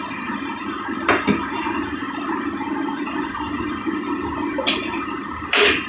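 Plastic Petri dishes and lids being handled: a series of light clicks and knocks, about six in all, with the sharpest knock a little past five and a half seconds in, over a steady mechanical hum.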